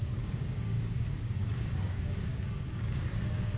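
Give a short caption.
Motorcycle engine running steadily at low speed, a continuous low drone.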